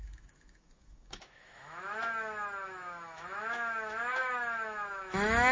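Miniature 3D-printed Federal Signal STL-10 rotor siren doing quick growls. A click comes about one and a half seconds in, then the siren's pitch rises and falls briefly three times. Near the end a louder, sharper rise comes in.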